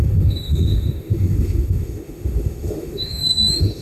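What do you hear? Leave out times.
A bird giving high, steady whistled notes in three spells.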